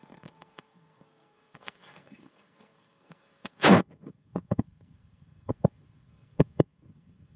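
A loud bump about three and a half seconds in, then sharp clicks in pairs roughly once a second: handling noise from a handheld camera being carried forward.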